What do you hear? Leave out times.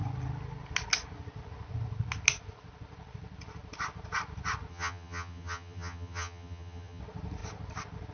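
Two plastic retractable ballpoint pens handled in the fingers, giving faint, sharp plastic clicks.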